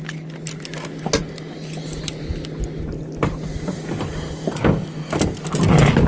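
Irregular clicks and knocks of a fishing rod and tackle being handled aboard a small boat, over a steady low hum, with a louder run of knocks and rustling near the end.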